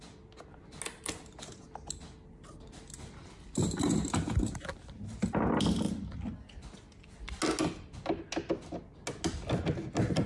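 A hand driver clicking and rattling as T20 Torx screws are undone from a car tailgate, a string of short sharp clicks. Two louder handling bumps and scrapes come about four and six seconds in.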